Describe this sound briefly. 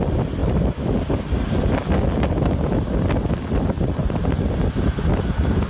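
Wind buffeting the microphone of a moving motorcycle, gusting unevenly, over the bike's running noise.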